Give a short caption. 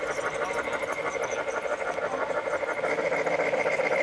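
G-scale model freight train running on its garden-railway track behind a model Challenger steam locomotive, a continuous mechanical running sound of wheels on the track and the locomotive's drive.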